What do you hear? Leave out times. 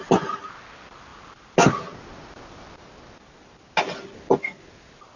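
Scattered sharp clicks and taps at a computer mouse and keyboard, five or six of them at uneven intervals.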